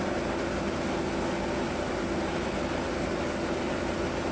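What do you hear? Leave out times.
Steady whirring hum of a running fan, one even pitch throughout.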